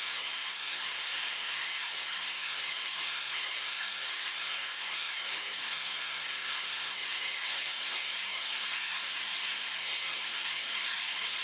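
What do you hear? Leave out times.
Friction stir welding of aluminium plate: the rotating tool traverses the seam while air jets blow on it, making a steady, loud hiss with a faint low machine hum underneath.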